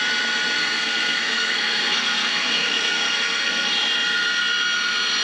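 Electric drill spinning the oil pump through the distributor hole to prime the engine, a steady whine held at one speed. Oil is being pushed up to the rocker arms, the sign that the oil pump is working.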